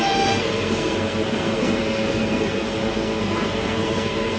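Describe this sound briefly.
Interior running noise of a Class 323 electric multiple unit: a steady rumble with motor hum as the train draws alongside a station platform.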